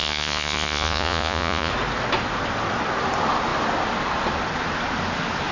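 Street traffic with a car driving past: a steady low engine rumble and tyre noise. A rapid, even ticking fades out in the first second or so, and there is a single sharp click about two seconds in.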